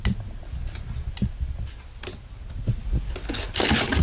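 Scattered light clicks and taps of kittens moving about on a small tabletop, then a louder brushing rustle from about three and a half seconds in, as a hand comes in close to a kitten.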